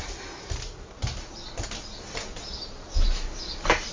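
Footsteps and low handling thumps as a wooden interior door is pushed open. There is a heavier thump about three seconds in and a sharp click near the end.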